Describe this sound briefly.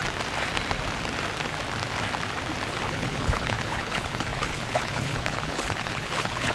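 Light rain falling on lake water, a steady, even hiss of drops.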